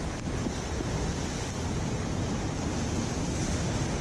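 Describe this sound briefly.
Ocean surf breaking on jetty rocks, a steady rush of water with wind buffeting the microphone.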